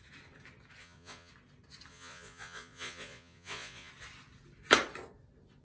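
Cardboard and plastic packaging handled by hand on a wooden table: uneven rustling with many small clicks, then one sharp knock about five seconds in, the loudest sound.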